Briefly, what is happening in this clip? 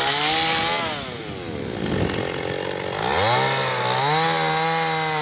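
Small petrol chainsaw cutting through tree branches, its two-stroke engine held at high revs during each cut and repeatedly dropping back toward idle and revving up again between cuts.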